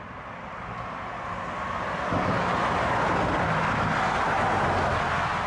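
Road traffic crossing the steel bridge: a motor vehicle's engine and tyre noise grow louder as it approaches and passes close, then stay loud from about two seconds in.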